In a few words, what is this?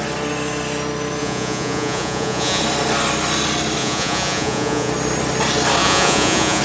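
grass chopper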